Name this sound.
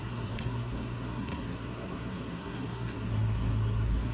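rumble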